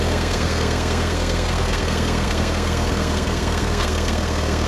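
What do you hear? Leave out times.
1948 Ford 8N tractor's four-cylinder flathead engine running at a steady, even speed while the tractor drives along, with a low, unchanging tone.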